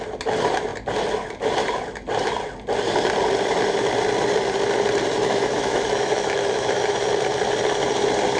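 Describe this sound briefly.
Prolex electric mini food chopper blending onions, garlic and coriander.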